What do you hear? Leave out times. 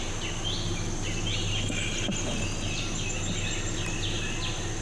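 Forest ambience: birds calling in rapid chattering runs and a steady high insect drone over a constant low hum, with a few faint knocks.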